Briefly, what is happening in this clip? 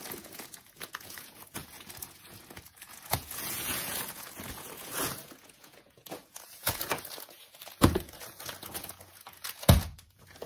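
Clear plastic packaging crinkling and rustling as a rolled diamond-painting canvas is slid out of its plastic sleeve and unrolled, with paper and plastic packets handled.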